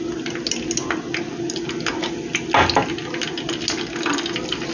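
Breaded chicken deep-frying in hot oil in a pot: a continuous sizzle with frequent crackles and pops, and metal tongs knocking against the pot, loudest a little under three seconds in.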